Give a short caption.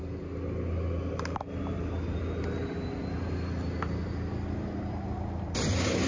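Self-serve car wash high-pressure spray wand hissing as its jet hits a car's body and wheels, with a steady low hum underneath.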